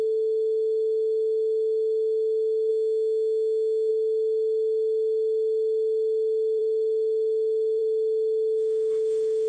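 A censor bleep: one loud, steady pure tone held for about ten seconds, cutting off suddenly near the end.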